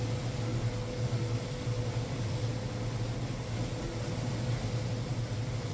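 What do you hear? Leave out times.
Gleaner M2 combine running under load while cutting soybeans, heard from inside the cab.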